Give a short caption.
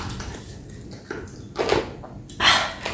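Close-up eating sounds of chicken feet pickled with lemongrass and kumquat: wet chewing, smacking and sucking on the skin and cartilage.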